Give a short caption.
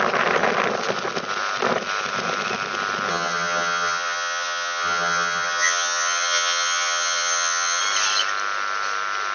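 Rake of passenger coaches rolling away on the main line.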